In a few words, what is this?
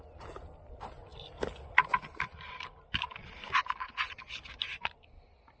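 scraping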